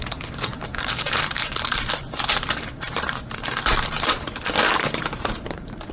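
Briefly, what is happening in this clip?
Scattered light clicks and taps of cards and packaging being handled.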